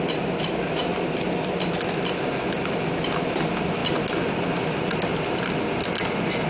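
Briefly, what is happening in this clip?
HO scale model train rolling past, its metal wheels clicking irregularly over rail joints over a low steady hum.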